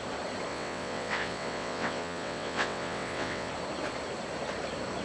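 Outdoor background noise with a faint, steady high insect drone, broken by a few sharp clicks or taps, the loudest a little past the middle.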